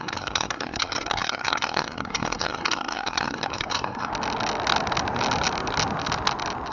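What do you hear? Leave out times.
Continuous rushing road-vehicle noise that swells and fades several times, as of vehicles passing.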